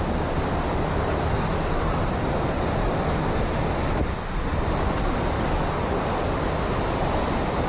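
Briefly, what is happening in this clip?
Steady, loud rush of water pumped as a thin sheet up the ride surface of a WaveOz 360 sheet-wave surf machine, heard close to the water.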